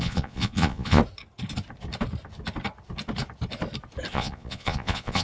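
Small low-profile hydraulic floor jack being pumped by its handle, raising the car by its lower control arm: a run of quick metallic clicks and rattles.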